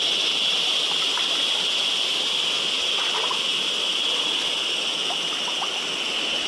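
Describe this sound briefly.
Steady rushing of a shallow river riffle, with a steady high-pitched drone over it.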